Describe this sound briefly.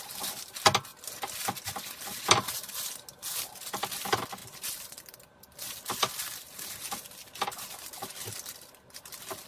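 Thin plastic disposable gloves crinkling and rustling as hands tear cooked chicken apart, with many small clicks.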